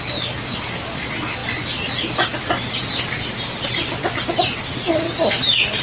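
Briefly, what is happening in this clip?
Chickens clucking faintly.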